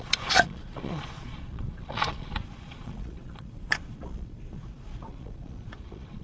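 Low steady rumble of a small boat at sea, with a few sharp knocks and clacks on board, the loudest about half a second in.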